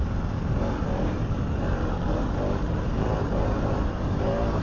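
Motorcycle running on the road, with a loud, steady low rumble of wind on the microphone.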